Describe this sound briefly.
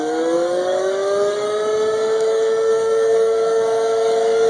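Outdoor tornado warning siren sounding.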